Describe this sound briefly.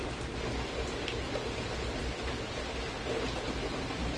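Steady outdoor background hiss with a few faint scattered ticks.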